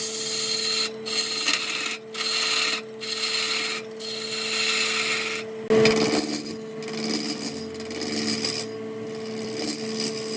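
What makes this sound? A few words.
wood lathe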